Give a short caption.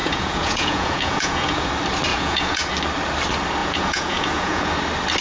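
Failed hard disk drive clicking.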